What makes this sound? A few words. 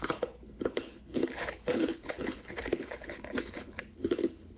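ice chewing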